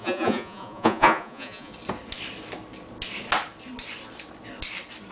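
A few sharp knocks on a plastic cutting board, then a vegetable peeler scraping down a raw carrot in short repeated strokes, about two a second.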